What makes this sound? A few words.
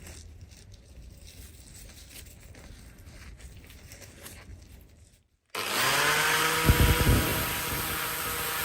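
angle grinder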